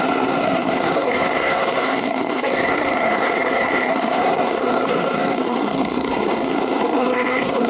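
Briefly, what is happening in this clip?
Two-stroke engine of a backpack brush cutter running at high speed while cutting grass.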